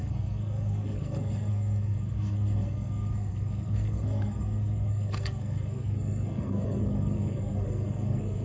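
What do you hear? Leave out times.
A steady low machine hum, like an engine or motor running nearby.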